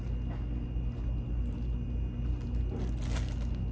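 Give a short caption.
Plastic oven bag crinkling in a few short rustles.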